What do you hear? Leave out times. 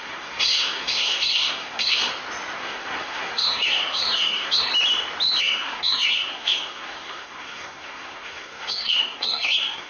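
Javan myna (jalak kebo) chattering.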